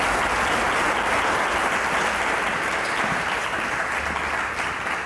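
Audience applauding, a dense, steady clapping that dies away near the end.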